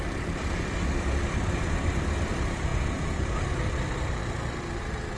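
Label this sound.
vehicle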